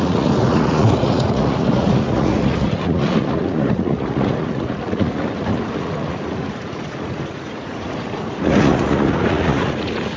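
Small rowboat's hull scraping and grinding over beach pebbles as it is dragged down to the water, with wind buffeting the microphone. A louder rush comes about eight and a half seconds in.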